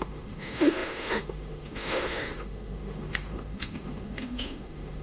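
Two drawn-out slurping sucks, about a second and two seconds in, as cooked small snails are sucked out of their shells by mouth, followed by a few faint short clicks.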